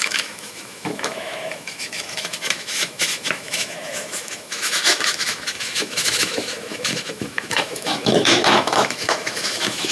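Paper rustling and rubbing as a trimmed strip of patterned paper is handled and worked into a paper pocket of a folio. There are light scattered crinkles and taps, with a louder stretch of rustling about seven and a half to eight and a half seconds in.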